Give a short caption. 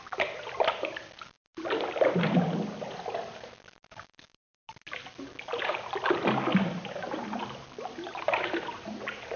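Sloshing, gurgling water sound in several stretches, each cutting off abruptly into a brief dead silence.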